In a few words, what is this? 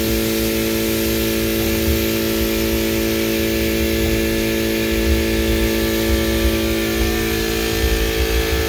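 paint spray gun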